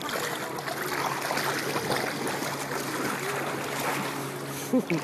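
Steady rushing outdoor noise of wind and water at the shore, with a faint low steady hum underneath. A brief sharp tick comes about a second in, and a short loud sound near the end.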